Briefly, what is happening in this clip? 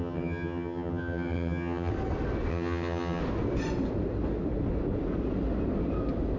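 A passenger train's wheels running over the rails, heard from the open rear platform of the last car: a steady loud rumble with scattered sharp clicks from track joints and switches and faint high wheel squeals.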